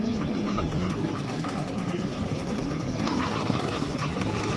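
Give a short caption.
Case TR320 skid steer's diesel engine running under throttle, heard from inside the open cab, with a steady high whine over the engine hum.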